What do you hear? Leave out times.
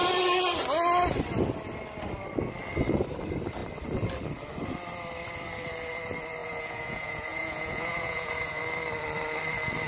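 Radio-controlled drift car's motor whining, its pitch swinging up and down again and again as the throttle is worked through slides.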